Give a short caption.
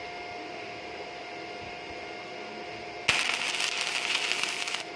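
Stick (arc) welding: the electrode strikes an arc in short crackling, sizzling bursts, three brief ones close together.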